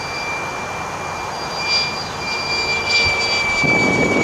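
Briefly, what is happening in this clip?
Tamjets TJ80SE electric ducted fan with a Neu 1509 motor, powering a HABU 32 model jet in flight, giving a high whine whose pitch slides up and down with the throttle.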